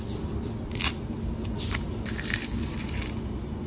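Thick, loose peel of a hallabong mandarin torn away from the fruit by hand: a few short, crisp rips and crackles, with a quick run of them a little after halfway.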